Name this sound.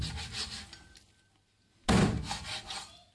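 knife chopping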